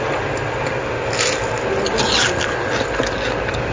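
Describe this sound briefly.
Crisp deep-fried kangkong (water spinach) leaves crunching.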